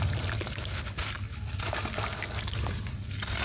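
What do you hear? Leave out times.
A lump of red dirt being crumbled by hand over a basin of water: irregular crackles and crunches as it breaks apart and bits drop into the water, over a steady low hum.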